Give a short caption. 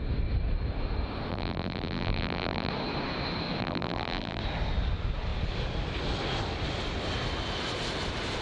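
Airbus A400M's four turboprop engines with eight-bladed propellers during a low flypast.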